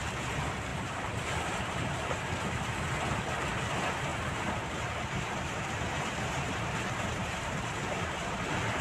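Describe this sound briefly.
Heavy rain hitting a car's roof and windshield, heard inside the cabin as a steady dense hiss, with the low rumble of the car driving underneath.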